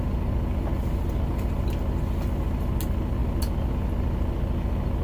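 A bus engine idling, a steady low rumble heard from inside the passenger cabin. A few faint clicks come through about one and a half, two and a half and three seconds in.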